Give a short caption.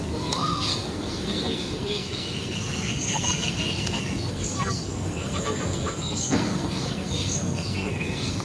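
Outdoor field ambience: many small birds chirping and calling.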